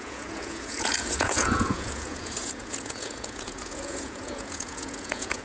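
A brief dry rustling and crackling about a second in, followed by a few faint scattered clicks, against a quiet background.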